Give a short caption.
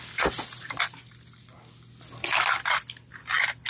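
Plastic crinkling and rustling in irregular bursts, with sharp clicks, as a Mini Brands toy capsule's plastic shell and wrappings are handled and opened by hand.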